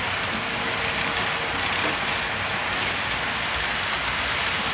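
HO-scale model trains running on the layout's track: a steady rolling hiss with a couple of faint clicks, one just after the start and one about two seconds in.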